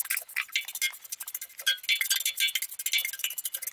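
Ash and small bits of charcoal brushed out of an offset smoker's firebox, pattering into a galvanized metal bucket as a rapid scatter of light, high ticks, with one sharper hit at the start.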